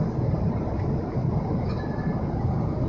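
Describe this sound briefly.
Steady low roar of a Boeing 777-300ER passenger cabin in flight, the mix of airflow and engine noise heard from a seat.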